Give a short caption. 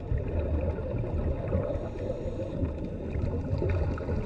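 Scuba diver breathing through a regulator underwater.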